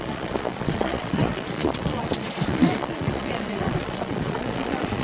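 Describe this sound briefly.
Several people's footsteps on a boardwalk, an uneven run of hollow treads.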